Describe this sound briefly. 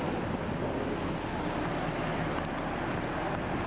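Steady engine noise from a passenger ferry running while moored at the pier.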